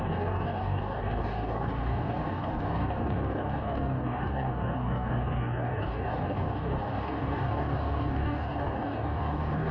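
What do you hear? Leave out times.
Small motorcycle engine running while the bike is ridden along, its low note shifting a little with speed, under steady wind and road noise.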